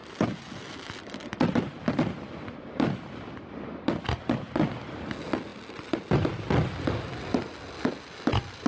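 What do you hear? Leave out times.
Aerial fireworks bursting overhead.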